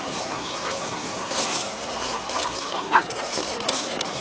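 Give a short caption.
Two dogs play-fighting on gravel.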